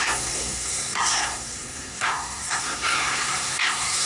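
Shrimp frying and sizzling in butter and oil on a Blackstone flat-top griddle. A metal spatula scrapes and clacks against the steel cooktop as the shrimp are tossed, with several sharp clacks about a second apart.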